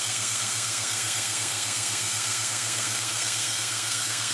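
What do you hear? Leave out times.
Car engine idling cold on oil treated with Slick 50, with the cold-start slapping noise, which the owner wonders is valve noise or piston slap, now barely audible.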